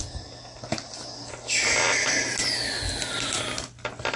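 A trading card being slid into a soft plastic sleeve: a rasping plastic slide of about two seconds, falling slightly in pitch, among light ticks and clicks of handling.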